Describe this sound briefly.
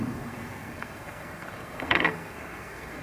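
Handling noise as a bass is lifted by hand from the water into a fishing kayak.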